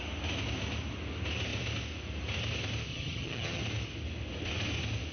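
Freight train of tank cars rolling past: a steady low rumble of wheels on rail, with a higher hiss that swells about once a second as the cars go by.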